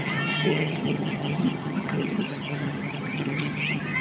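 Distant children shouting and calling out on a playing field: a few short, high-pitched calls, one near the start, over a steady low outdoor rumble.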